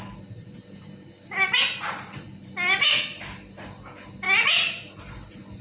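Lutino (yellow) Indian ringneck parakeet calling three times, short high calls about a second apart.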